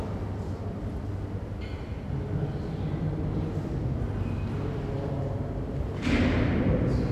Eating sweet cake - Saturday afternoon at the empty passage pattiserie